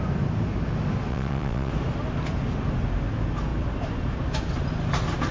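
Steady city street traffic noise: the low rumble of passing cars and motorcycles. Several short sharp clicks come near the end.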